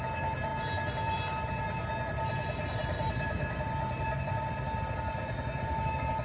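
Railway level-crossing warning alarm sounding a steady, unbroken high tone, over a continuous low rumble.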